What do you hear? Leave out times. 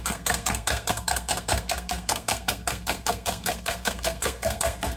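Wire whisk beating eggs in a stainless steel bowl.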